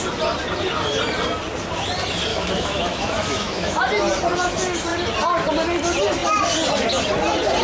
Epitomizing the citys density are these birds, squeezed into cages. There are chicken, chicks, geese, pidgeons, parakeets and partridges, not for ornithological pleasure alone...